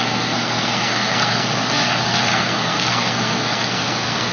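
Steady rushing of released river water, an even noise that holds at one level throughout, with a few faint ticks.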